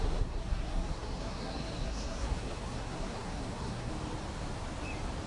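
Steady outdoor background noise with a strong low rumble and no distinct event.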